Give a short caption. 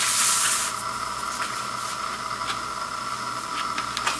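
Cardboard gatefold record sleeve being handled and opened.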